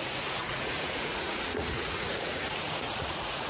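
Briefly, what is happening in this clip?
Steady rush of water falling over a small waterfall in a rocky mountain stream.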